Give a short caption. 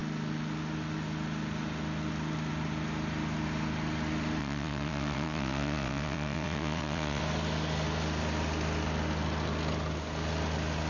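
McConnel Robocut tracked flail mower running steadily under load as its flail head cuts dry grass and scrub. The engine and flail make an even hum of several steady tones.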